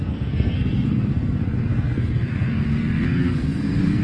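Off-road dirt bike engine running, its pitch rising slightly near the end.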